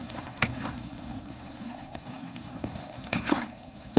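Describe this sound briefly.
Masala noodles bubbling and sizzling in an iron wok, with two loud bouts of dense crackling sizzle.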